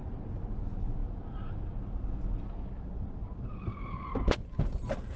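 Car tyres squealing briefly during a hard swerve at freeway speed, over steady road rumble heard from inside the car, followed about four and a half seconds in by a loud sharp bang and a few more knocks.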